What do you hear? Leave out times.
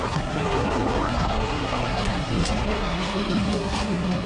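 Kayak paddling on a calm river: paddle blades dipping and splashing with water sloshing along the hull, and wind on the microphone.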